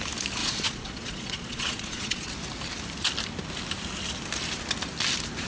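Dry leaf litter and coconut husks crackling and rustling as hands and a knife work through them, with a few sharp snaps in the second half.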